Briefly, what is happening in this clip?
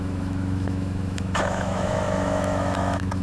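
Steady low mechanical hum from a running motor.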